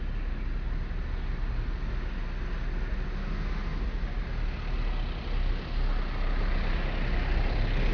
Dayong Rd., Yancheng Dist. - Standing on the roadside
Standing on the roadside, Traffic Sound, Tourist, Birdsong
Binaural recordings, Sony PCM D50 + Soundman OKM II